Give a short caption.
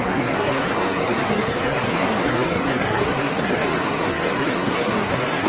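Mountain river flowing: a steady, even rush of water with no breaks or changes.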